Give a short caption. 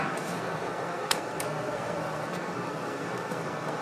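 Metal cooking utensils clinking and scraping at a hotteok griddle.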